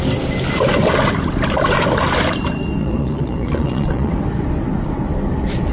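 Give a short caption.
A big hooked carp thrashing at the surface close to the bank, making several water splashes.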